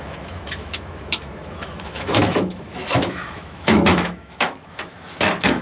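Stainless-steel valve-cabinet doors on the rear of a tank trailer being swung shut and latched: a series of metal clanks and bangs, the loudest a little after three and a half seconds in.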